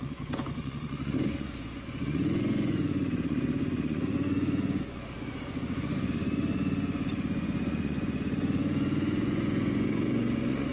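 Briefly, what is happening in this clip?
2018 Triumph Street Scrambler's 900 cc parallel twin running through a Vance & Hines aftermarket exhaust.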